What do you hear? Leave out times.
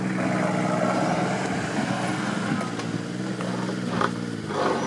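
Nissan Patrol 4x4's engine pulling at low speed under load as it crawls up a heap of loose soil, its note rising and falling with the throttle.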